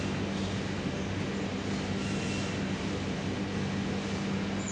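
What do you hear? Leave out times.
Steady din of machinery in a wire acid-cleaning plant: a constant low hum under a dense rushing noise, with faint short squeaks now and then.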